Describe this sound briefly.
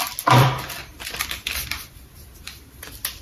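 Cardboard box of paprika being handled and shaken to sprinkle the spice: faint, irregular clicks and rustles.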